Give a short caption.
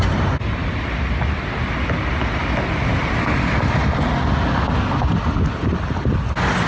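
Wind noise buffeting a phone microphone, over a steady background of street traffic.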